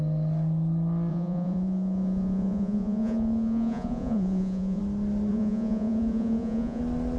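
BMW M2's N55 turbocharged straight-six, on an MHD Stage 2+ tune with a catless downpipe and M Performance exhaust, accelerating as heard inside the cabin. The revs climb steadily, drop sharply on an upshift about four seconds in, climb again, then fall away near the end.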